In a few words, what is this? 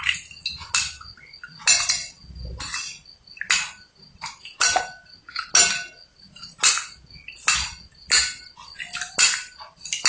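spoon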